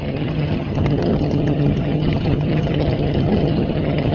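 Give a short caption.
Mountain bike riding down a dirt singletrack: a constant rumble of the tyres over dirt and stones, with frequent knocks and rattles from the bike.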